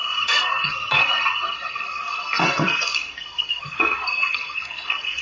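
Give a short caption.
Striploin steaks sizzling in hot oil in a frying pan.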